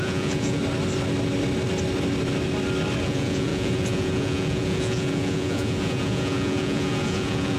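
Steady cabin noise of an Embraer 190 airliner in flight: a constant rush of jet engines and airflow with a low, even hum.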